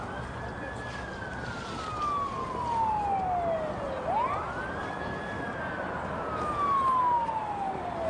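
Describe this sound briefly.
Emergency vehicle siren sounding a slow wail.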